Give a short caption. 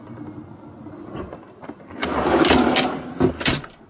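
Wooden storage drawer in an SUV's cargo area pulled out on metal ball-bearing slides.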